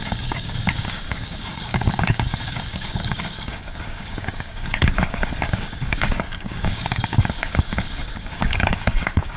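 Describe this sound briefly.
Mountain bike riding down a dirt and rock singletrack: tyres crunching over the ground with constant rattling and knocking from the bike as it hits bumps.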